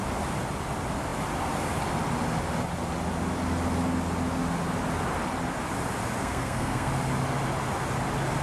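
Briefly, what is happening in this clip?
Engine hum over a steady rushing noise.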